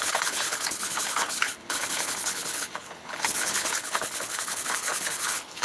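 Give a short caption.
Dripping water and small clinks and splashes as aluminium moka pot parts are handled in a wet plastic tub.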